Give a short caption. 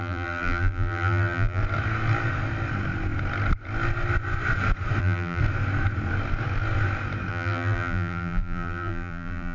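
Suzuki DR200 dirt bike's single-cylinder four-stroke engine running under riding load on a rough trail, its pitch rising and falling with the throttle. Frequent knocks and rattles from the bike jolting over rocks and ruts.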